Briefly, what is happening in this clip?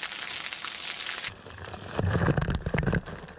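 Water jet from a 3D-printed impeller pump driven by a 775 DC motor, raining down on gravel as a steady hiss like heavy rain.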